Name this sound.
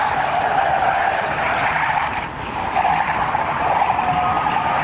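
car tyres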